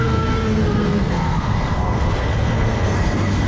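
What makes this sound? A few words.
kart engine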